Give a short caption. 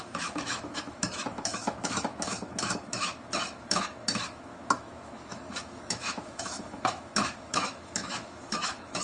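A ladle scraping and stirring egg mixture around a wok.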